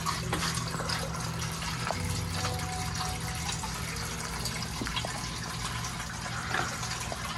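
Water trickling and dripping, with a few small drip-like clicks over a steady low hum and faint sustained tones.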